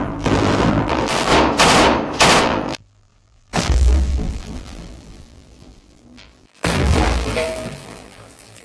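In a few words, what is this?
machine gun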